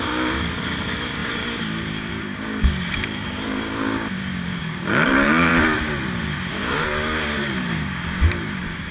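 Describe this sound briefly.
Honda 250R motocross bike's engine revving hard, its pitch rising and falling repeatedly as the throttle is worked through the track's turns and straights, with air rushing over the helmet-mounted microphone.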